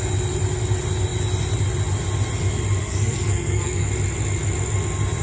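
Steady low rumble of a river towboat's diesel engines as it pushes a string of barges.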